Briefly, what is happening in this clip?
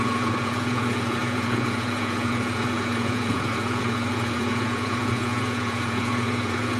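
Electric stand mixer running steadily with a constant motor whine, beating egg white protein powder and water in its stainless-steel bowl.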